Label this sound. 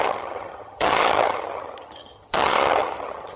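pistol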